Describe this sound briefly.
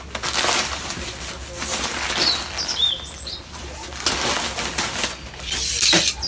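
A nylon dome tent being pitched.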